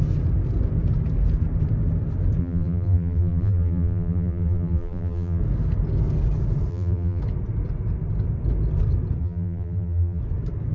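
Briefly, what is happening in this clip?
A car being driven, heard from inside the cabin: a steady low rumble of engine and road noise.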